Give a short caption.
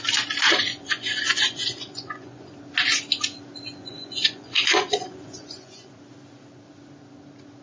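Slime being squished and worked by hand, giving irregular bursts of small crackles and clicks.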